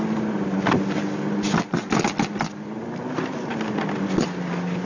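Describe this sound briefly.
Pneumatic coil roofing nailer firing nails into asphalt shingles: sharp shots, some single and some in quick runs of several, over a steady motor hum.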